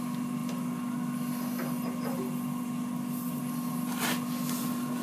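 Tool post grinder on a lathe running with a steady hum, after finish-grinding an R8 arbor taper. A few light clicks and knocks, the clearest about four seconds in, come from the arbor being handled and lifted off the centres.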